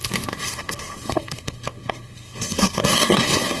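A mailed envelope being torn open and handled: paper and plastic rustling and crinkling with scattered small clicks, busier near the end, where one sharp click is the loudest sound.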